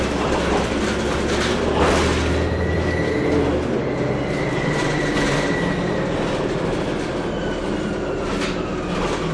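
Inside a 2007 Orion VII diesel-electric hybrid bus under way: the electric drive whines, a high tone that rises, holds steady mid-way and then slides down, over the low drone of the drivetrain. Sharp knocks and rattles of the bus body come through, the loudest about one and a half seconds in.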